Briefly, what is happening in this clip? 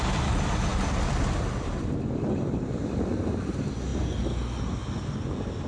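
Road rumble and wind noise from a moving vehicle on a highway.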